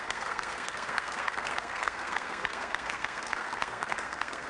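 Audience applauding: many people clapping steadily without a break.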